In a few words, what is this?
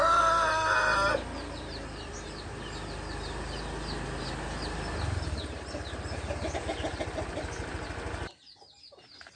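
rooster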